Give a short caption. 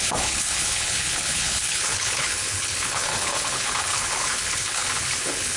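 Food frying in a nonstick pan with a steady sizzle.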